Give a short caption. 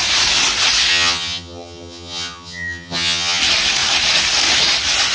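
Hand float rubbing over fresh sand-cement plaster in repeated strokes, a continuous rough scraping as the render is floated smooth.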